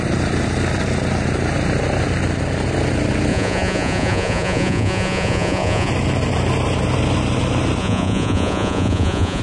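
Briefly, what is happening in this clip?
Floatplane's engine and propeller running steadily, a low hum, as the plane moves across the water on its floats.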